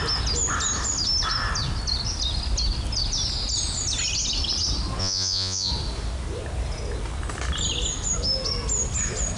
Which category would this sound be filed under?
Soundscapes > Urban